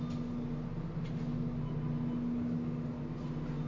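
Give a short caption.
Grocery store ambience: a steady low mechanical hum with scattered light knocks and clicks.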